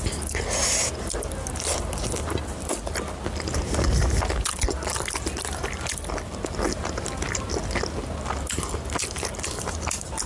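Close-miked eating: a person biting and chewing pieces of fried chicken and Schezwan fried rice, with irregular sharp wet mouth smacks and crunches.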